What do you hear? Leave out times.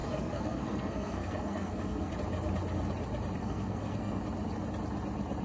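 Electrolux Turbo 15.2 kg top-loading washing machine (LTC15) running through its wash cycle, the motor and drum going steadily.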